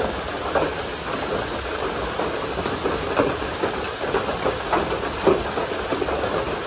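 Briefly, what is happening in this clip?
Steady rain falling on a lake and the willows and grass around it: an even hiss with a dense patter of many small drops.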